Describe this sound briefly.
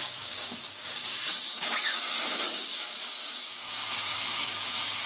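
Air hissing out of a car tire through the open valve stem, its valve core unscrewed so the tire deflates.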